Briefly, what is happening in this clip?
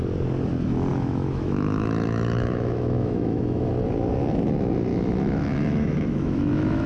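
ATV engine running under way, its pitch rising and falling again and again as the throttle is opened and eased off.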